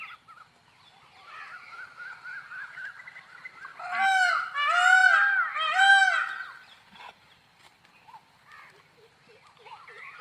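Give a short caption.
Goats bleating: scattered quavering bleats.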